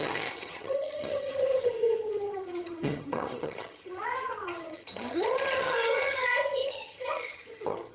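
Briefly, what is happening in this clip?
A child's wordless excited cries.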